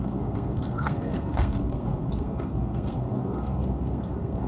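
Close-up chewing with wet mouth clicks and smacks, a person eating chicken biryani with their fingers. Many short clicks come irregularly throughout, the sharpest about one and a half seconds in.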